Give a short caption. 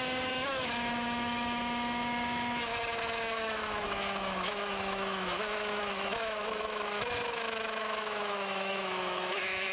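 Kreidler Van Veen 50cc single-cylinder two-stroke racing engine screaming at high revs under full throttle.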